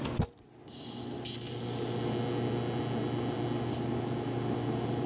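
TIG welding arc on steel, a steady buzzing hiss with a faint hum that starts about a second in as a plain steel nut is welded onto a steel plate. A single sharp knock comes just before the arc starts.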